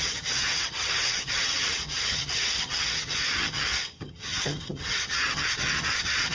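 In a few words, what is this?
sandpaper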